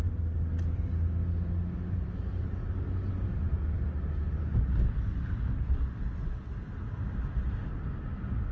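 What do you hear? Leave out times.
Car driving along, heard from inside the cabin: steady low engine and road rumble.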